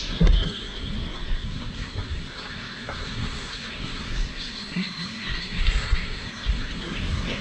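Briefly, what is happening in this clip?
Bush birds calling with scattered short chirps and whistles, over a low, gusting rumble.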